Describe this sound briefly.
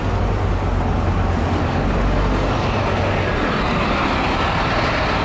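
City street traffic noise.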